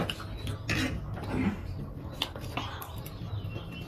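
Eating at a table: a few short clicks and scrapes of a spoon and forks against plates and a tray, with chewing and other mouth noises in between.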